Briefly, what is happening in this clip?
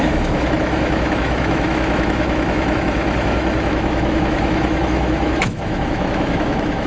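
Truck engine running loud and steady.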